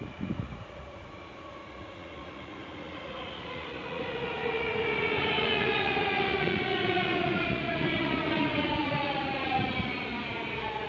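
A DSB Litra SE S-train, an electric multiple unit, running into the station. Several whining motor tones fall slowly in pitch as the train slows, over rail and wheel noise that builds and is loudest from about four and a half seconds in.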